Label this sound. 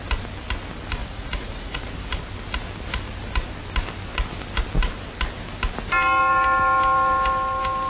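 clock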